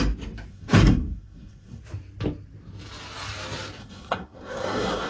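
A few sharp knocks, the loudest about half a second in, then a soft rustling hiss for the last couple of seconds.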